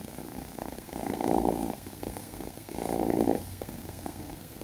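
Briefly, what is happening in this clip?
Domestic cat purring softly.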